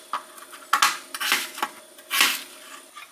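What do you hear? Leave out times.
Kitchen utensils being handled: a pot and a silicone steamer insert set down and fitted with sharp knocks and clatters.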